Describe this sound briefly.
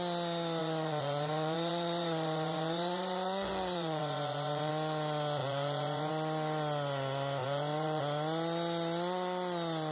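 Husqvarna 460 Rancher two-stroke chainsaw on an Alaskan chainsaw mill, running at high revs as it rips lengthwise through a cedar log.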